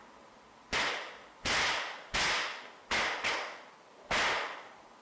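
A 6-foot Noreast bullwhip cracking seven times in a quick routine: sharp reports roughly half a second to a second apart, two of them close together in the middle, each with a brief echo from the large hall.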